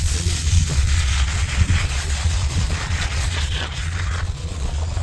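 Water jetting out of the nozzles of a horizontal directional drill's reamer as the pullback starts, a steady spraying hiss with a low rumble underneath.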